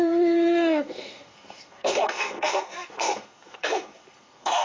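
A baby hums a long, steady 'mmmm' with closed lips, stopping about a second in. This is followed by about five short, breathy bursts of voice.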